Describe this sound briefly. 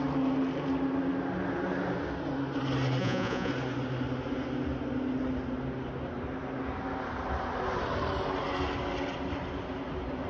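Race car engines passing along a circuit straight one after another, swelling and fading as each goes by, their pitch shifting as they approach and pass.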